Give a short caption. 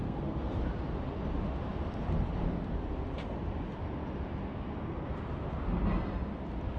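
Steady low rumble of outdoor background noise.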